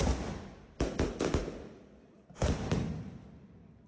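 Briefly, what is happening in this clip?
Fireworks exploding: a long, irregular series of sharp bangs, each trailing off, at times several in quick succession.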